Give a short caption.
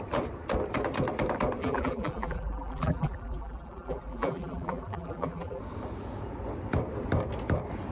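Hand tools working at an old copper refrigerant line set against a brick wall.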